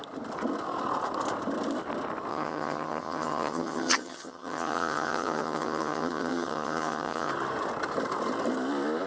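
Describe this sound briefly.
Enduro dirt bike engine running under changing throttle, its pitch rising and falling as the throttle opens and closes.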